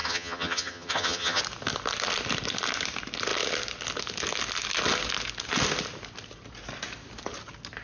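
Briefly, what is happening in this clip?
Plastic handling sounds.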